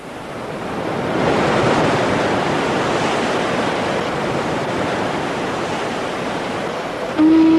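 Sea wash and surf fading in and then holding steady. Near the end, a ship's horn starts one long, steady blast, louder than the sea.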